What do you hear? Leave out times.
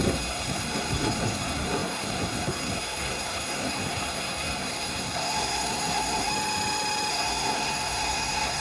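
Cordless impact driver spinning a drill-driven oil pump with a steady motor whine as the pump draws thick gear oil from the can and pushes it into the transmission.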